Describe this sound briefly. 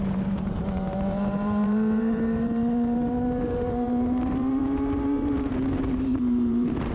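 Sport motorcycle engine under track riding: the revs fall as the bike slows into a corner.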